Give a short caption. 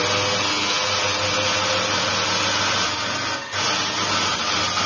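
Lely A4 milking robot at work under the cow, a steady mechanical hiss and hum.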